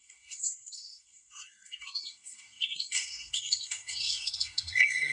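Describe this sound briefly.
Blackbirds and other songbirds singing together: a busy run of overlapping chirps and short whistled phrases with hardly a pause.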